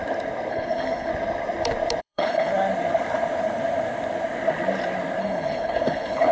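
Steady rush of a shallow stream running over rocks, broken by a short drop to silence a little over two seconds in.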